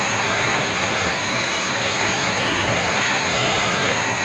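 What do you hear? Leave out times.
Floodwater rushing in a fast, muddy torrent with water cascading down, a steady unbroken rush of water.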